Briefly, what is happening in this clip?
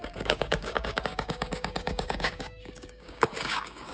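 Cardboard mailing box (USPS Small Flat Rate Box) being torn open by hand: a rapid run of crackling rips and tears.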